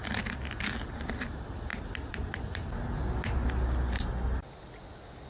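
Metal teaspoon cracking through the hard caramelised sugar crust of a chocolate crème brûlée and scraping against the ceramic ramekin: a string of sharp crackles and clicks, with two louder cracks past the middle.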